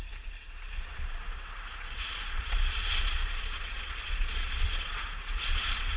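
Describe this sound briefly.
Skis sliding and scraping over packed groomed snow, with wind rumbling on the microphone.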